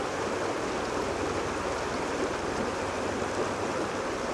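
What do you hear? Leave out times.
Shallow rocky stream rushing and splashing over and around boulders in small rapids, a steady, even rush of water.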